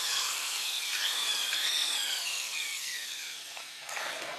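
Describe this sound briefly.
Electric drill fitted with a hole saw, running in two long spells with its whine rising and falling in pitch as the speed changes.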